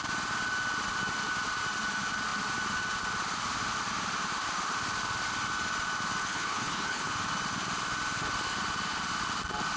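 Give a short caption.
6-watt diode laser engraver on a CNC gantry engraving glass: a steady hiss and hum with a faint high whine.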